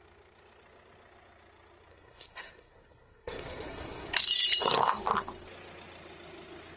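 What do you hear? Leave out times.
Car tyre crushing plastic toys.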